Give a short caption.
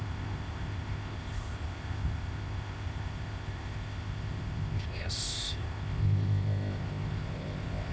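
Cabin noise inside a Waymo Jaguar I-PACE electric robotaxi. A low hum while the car waits in traffic.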